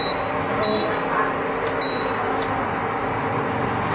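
Induction cooktop control panel beeping as its power setting is pressed up: three short, high beeps within the first two seconds, over steady background noise.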